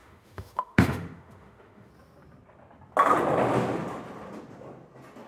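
Radical Hitter Pearl bowling ball delivered: two light taps, then a sharp thud as the ball lands on the lane about a second in. It rolls quietly for about two seconds, then crashes into the pins, and the clatter dies away over about two seconds.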